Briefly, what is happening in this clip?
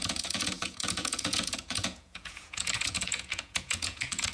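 Fast typing on a Morgrie RKB 68 low-profile mechanical keyboard with white switches.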